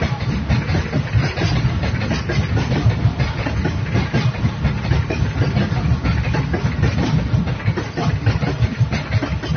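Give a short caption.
A fast goods train hauled by a WAG-7 electric locomotive passes close by.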